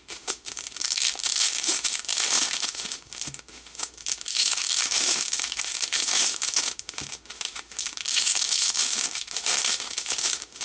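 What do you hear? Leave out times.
Foil trading-card pack wrappers being torn open and crinkled by hand, in repeated irregular bursts of crackling rustle.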